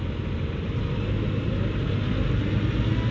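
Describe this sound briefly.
Diesel engines of large farm tractors running hard under load in deep mud, a steady low rumble that grows slowly louder.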